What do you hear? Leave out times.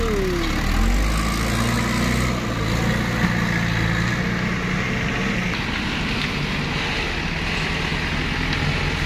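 Heavy diesel engines running steadily.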